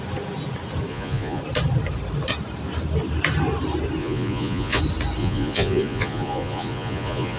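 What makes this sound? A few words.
knitting needles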